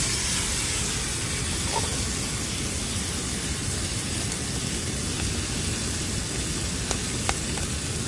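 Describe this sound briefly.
Steak searing in a black skillet over an open wood fire, with a steady sizzle and scattered small crackles from the burning wood.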